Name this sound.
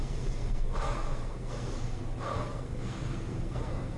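breathing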